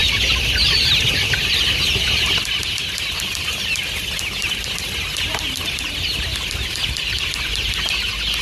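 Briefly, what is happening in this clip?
A large flock of young kampung chickens peeping and chirping, many high calls overlapping without a break.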